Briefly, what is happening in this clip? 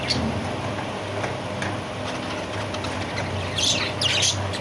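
Budgerigars chirping in short, scattered calls.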